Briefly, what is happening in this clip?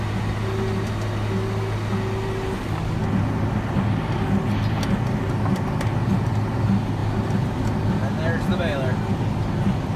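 Tractor engine running steadily under load, heard from inside the cab while it pulls a small square baler through a hay windrow.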